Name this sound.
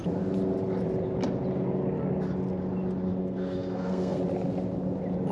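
engine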